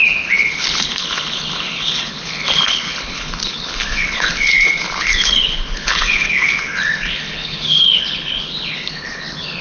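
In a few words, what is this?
songbird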